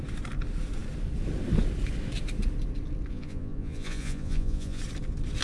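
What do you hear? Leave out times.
A 2000 Ford Explorer's 4-litre engine idling steadily, one the buyer says is misfiring. Scratchy rustling and clicks sound close by throughout.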